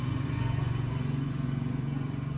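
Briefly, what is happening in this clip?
A motorcycle engine passing close by.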